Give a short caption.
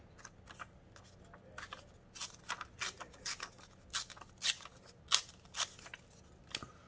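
Scissors snipping through paper.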